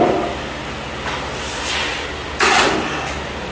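Kitchen things being handled on a tabletop: a scraping knock lasting about half a second, then a sharper clatter about two and a half seconds in.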